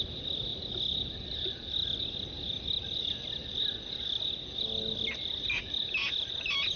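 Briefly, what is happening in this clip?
Night chorus of crickets trilling steadily on one high pitch.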